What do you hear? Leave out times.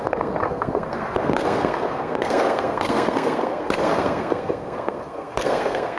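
Aerial fireworks shells bursting in quick succession: many sharp bangs, often overlapping, with reverberation carrying between them.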